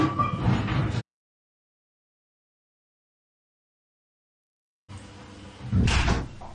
Doing stuff in the kitchen.